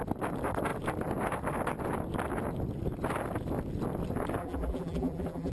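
Wind buffeting a moving camera's microphone, with constant rattling and knocking as it rides over a rough, rocky trail.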